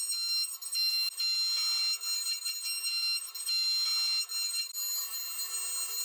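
CNC milling machine cutting brass with a small end mill: a loud, high-pitched whine with a steady tone, breaking off and coming back abruptly several times.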